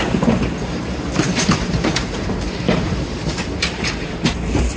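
Cabin sound inside a business-class carriage of a high-speed train standing at the platform: a low steady hum with scattered sharp clicks and knocks, the loudest about three seconds in.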